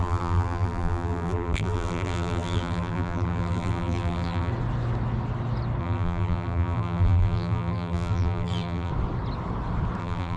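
Outdoor riverside ambience: a steady low hum under wind noise, with short high bird chirps scattered through the middle. There is a single sharp click about one and a half seconds in.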